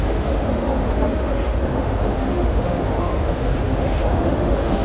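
Outdoor ambience: a steady hiss with a few short, high chirps from birds.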